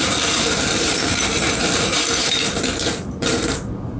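Many small metal charms jingling and clinking together as they are rattled, dense and continuous, stopping a little after three seconds in with one short last rattle just before the end.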